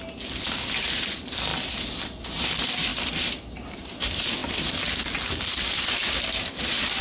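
Wooden rolling pin worked back and forth over dough pressed between sheets of baking paper, the paper crinkling and rustling with each stroke, in swells every second or two.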